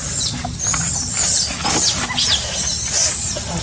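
A baby monkey squealing: a string of short, high-pitched cries that fall in pitch, coming one after another at irregular intervals, with a louder one about two seconds in.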